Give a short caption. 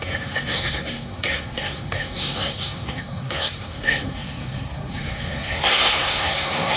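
Curry powder frying in hot oil in a pot, a spoon stirring it with light clicks.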